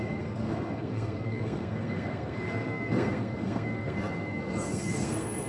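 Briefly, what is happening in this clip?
Autorack freight cars rolling past at close range: a steady rumble and clatter of wheels on rail, with a thin, steady wheel squeal.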